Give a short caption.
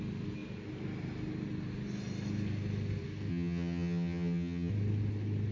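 Steady low mechanical drone, like a motor or engine running, throughout.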